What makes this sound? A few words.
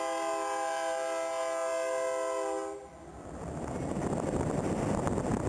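train horn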